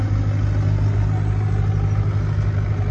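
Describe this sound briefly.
Combine harvester's diesel engine running steadily at working speed as the machine approaches.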